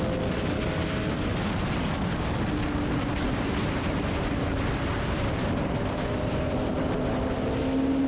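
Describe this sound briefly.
Sport bike cruising at highway speed: a heavy, steady wind rush on the microphone over the engine's hum, whose pitch drifts slowly up and down with the throttle.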